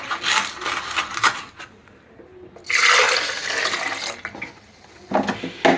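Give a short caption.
Milk poured from a carton into a plastic blender jar in two or three pours, after a few knocks as the jar is set down.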